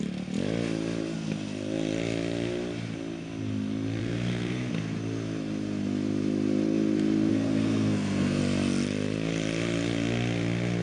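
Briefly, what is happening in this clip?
Honda TRX200SX single-cylinder four-stroke engine in a home-built dune buggy, revving up and down again and again as the buggy spins donuts on loose dirt.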